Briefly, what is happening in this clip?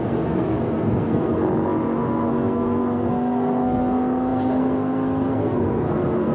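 Audi R8 running at high motorway speed, heard from inside the cabin: a steady rush of road and wind noise under the engine.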